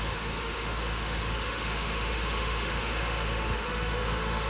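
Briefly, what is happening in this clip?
Engine of heavy equipment running steadily at a constant speed, a low rumble with an even hum.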